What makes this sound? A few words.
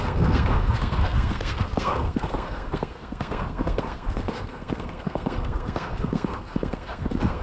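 horse hooves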